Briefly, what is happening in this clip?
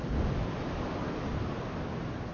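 Steady rushing noise of wind buffeting the microphone, mixed with surf.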